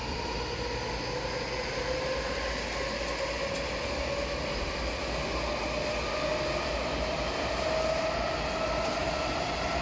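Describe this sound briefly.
Odakyu 4000-series electric train heard from inside the car, accelerating: its traction motor and inverter whine climbs steadily in pitch over a constant rumble of wheels on rail.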